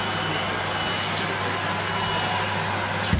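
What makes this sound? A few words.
vacuum cleaner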